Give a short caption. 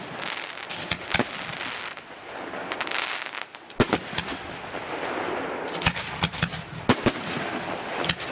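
Italian cylinder firework shells bursting overhead.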